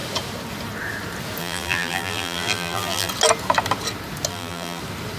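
Watermelon juice pouring from a steel jug into small glasses, a faint trickling and splashing stream, with scattered small clicks and one sharp click about three and a half seconds in.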